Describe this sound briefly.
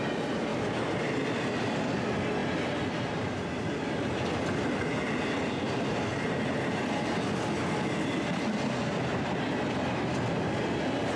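Double-stack intermodal container well cars of a freight train rolling past, steel wheels clattering over the rail joints in a steady, loud clickety-clack.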